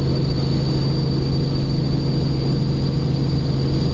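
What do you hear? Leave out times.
Small helicopter in flight, heard from inside the cabin: the steady drone of its engine and rotors, a strong low hum with a thin high-pitched whine above it, unchanging throughout.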